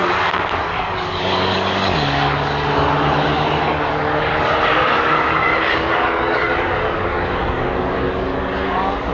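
Road cars' engines running as they drive through a race-track corner, several engine notes layered over tyre and road noise. The engine pitch steps down suddenly about two seconds in.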